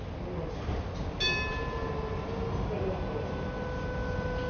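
Hong Kong Light Rail Kawasaki light rail car: a low rumble, and about one and a half seconds in a steady electric whine of several high tones sets in as the car pulls away after the doors close.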